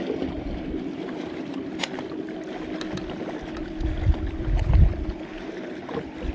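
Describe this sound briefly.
Water lapping against a small fishing boat's hull, with the steady low hum of an electric trolling motor. A few light clicks from the fishing tackle sound along the way.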